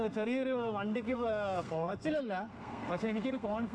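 A man singing close to the microphone in long, wavering held notes, with low road and wind noise from the moving scooter underneath.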